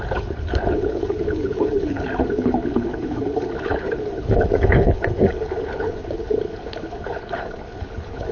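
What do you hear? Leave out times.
Muffled underwater sound picked up by the submerged camera: water noise with gurgling and bubbling, and a few sharp knocks in the later part.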